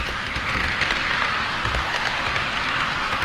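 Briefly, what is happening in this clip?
HO-scale model train running on KATO Unitrack, heard from a camera riding on it.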